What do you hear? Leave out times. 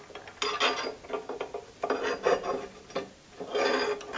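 A steel plate being shifted and positioned by hand on the metal bandsaw base.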